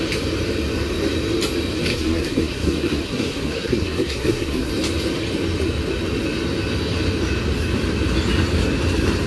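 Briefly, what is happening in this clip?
Freight cars of a manifest train, mostly tank cars with a covered hopper, rolling steadily past, their steel wheels rumbling on the rails with occasional sharp clicks at rail joints.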